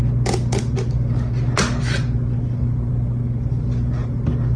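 Cardboard box being handled and its seal slit with a small handheld cutter: a few scattered clicks and scrapes, the sharpest about two seconds in, over a steady low hum.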